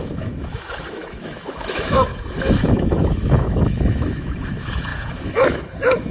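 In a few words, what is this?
dog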